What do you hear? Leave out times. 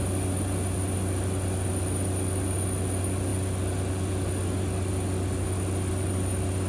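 Cabin noise of a Cessna 208 Grand Caravan in cruise: its single Pratt & Whitney PT6A turboprop engine and propeller make a steady, loud, low drone, with a thin steady high whine above it.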